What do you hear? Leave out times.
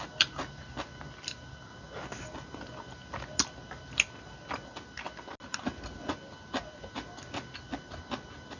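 Close-miked chewing of tteokbokki rice cakes and noodles, with many irregular wet mouth clicks and smacks.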